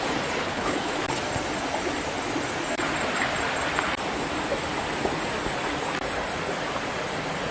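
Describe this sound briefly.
Steady rushing hiss of outdoor ambience.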